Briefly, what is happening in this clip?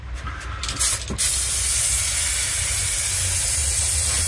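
Aerosol spray-paint can spraying.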